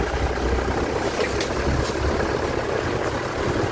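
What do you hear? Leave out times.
Vehicle moving slowly along a dirt forest track: steady engine and road rumble.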